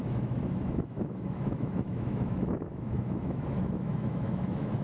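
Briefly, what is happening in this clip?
A boat's engine running steadily underway, a constant low drone, with wind buffeting the microphone.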